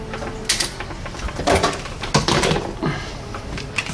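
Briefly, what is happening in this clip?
Irregular clicks and knocks from a professional hair-straightening flat iron's plastic and metal housing as it is handled, opened and set against a tabletop while being taken apart.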